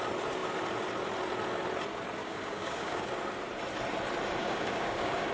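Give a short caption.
Metal lathe turning a steel gear blank, the cutting tool taking a continuous cut with a steady dense machine noise.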